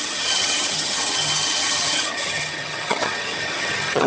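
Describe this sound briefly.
Band saw ripping lengthwise through a bark-covered log.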